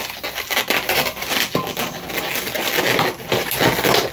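Hands working an inflated 260 latex twisting balloon, rubbing and tying its ends into a ring: irregular rubber squeaks and crinkly handling noises, with a louder snap about four seconds in.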